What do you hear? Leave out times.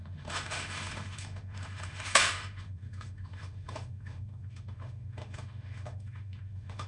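Raccoons chewing and crunching dry food from dishes: many small irregular crunches over a steady low hum.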